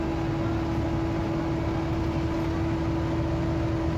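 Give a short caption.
Volvo B9TL double-decker bus's six-cylinder diesel driveline running on the move, heard from inside the passenger saloon, with a strong steady whine over the engine hum, the sound behind the bus's "Hoover" nickname.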